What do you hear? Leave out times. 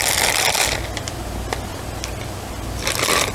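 Plastic bag of cornbread muffin mix crinkling as it is handled and squeezed.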